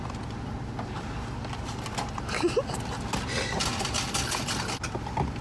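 Two young women laughing inside a car, a run of short bursts about three seconds in, over the steady low hum of the car. A sharp knock comes just before the laughter.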